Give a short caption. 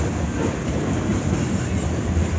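A CN freight train's cars rolling past, tank cars, covered hoppers and boxcars clattering steadily over the rails.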